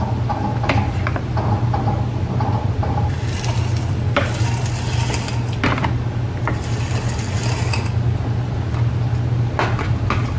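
Dry granola poured from a plastic scoop into a glass jar, a hissing rattle of clusters landing on yogurt that comes in two pours, with light clicks and knocks of kitchenware handling, the sharpest near the end.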